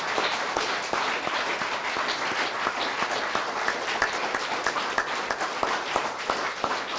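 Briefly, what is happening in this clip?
An audience applauding: many people clapping, starting suddenly and keeping up a steady level.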